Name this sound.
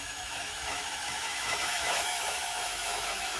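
band saw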